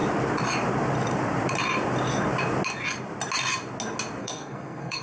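Sharp clinks and scrapes of a ceramic mixing bowl and utensils against each other and a metal tart pan as toasted vermicelli is tipped out of the bowl, a dozen or so irregular knocks over a steady background hiss that drops away about halfway through.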